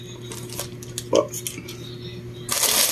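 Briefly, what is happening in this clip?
Kitchen utensils clicking and knocking against dishes.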